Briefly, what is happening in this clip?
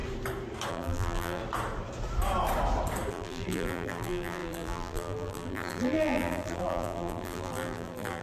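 Table tennis balls clicking on paddles and the table in rallies, many short, sharp taps scattered throughout, with people talking in the background.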